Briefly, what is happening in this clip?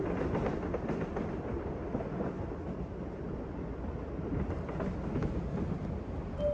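MBTA Blue Line subway train running on surface track, heard from inside the car: a steady rumble of wheels on rail.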